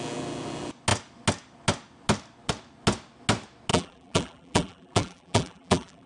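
A hammer tapping on stainless steel exhaust tubing to flatten a seam edge that had pulled away, closing the gap for welding: about fifteen even, ringing metal strikes, roughly two and a half a second. A steady hiss cuts off about a second in, before the tapping starts.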